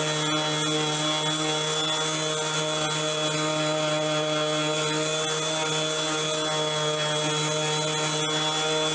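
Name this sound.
orbital sander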